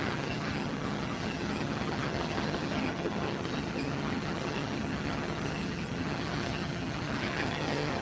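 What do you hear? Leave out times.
Double-stack container well cars of a long freight train rolling past close by: a loud, steady rush of steel wheels on rail, with wheels clacking over the rail joints.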